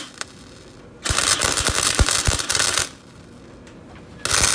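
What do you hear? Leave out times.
Electric arc welding on car body sheet steel, laid in short runs.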